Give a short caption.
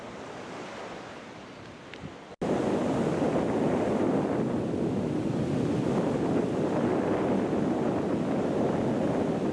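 Surf washing in on a sandy beach with wind on the microphone.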